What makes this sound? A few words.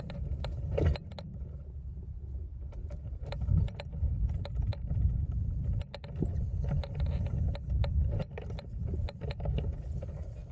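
hang glider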